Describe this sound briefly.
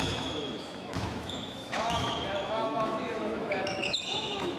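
Youth basketball game in a gym hall.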